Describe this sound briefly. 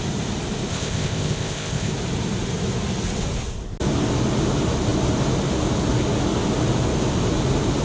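Waterfall pouring over a rock ledge into a pool, a steady rush of falling water.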